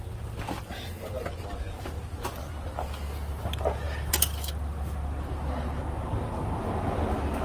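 A steady low hum that slowly grows louder, with a few light clicks and knocks from hands working among the parts of an old car's engine bay, the sharpest about halfway through.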